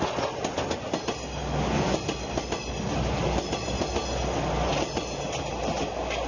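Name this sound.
steam train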